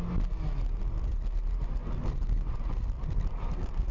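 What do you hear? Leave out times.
Car driving, heard from inside the cabin on a dashcam: a steady low rumble of engine and road noise.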